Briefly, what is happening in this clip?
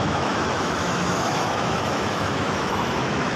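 Steady road traffic noise from passing vehicles on a busy city street.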